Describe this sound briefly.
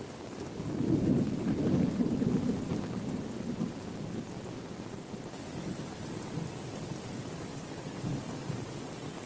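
Steady rain with three rolls of thunder.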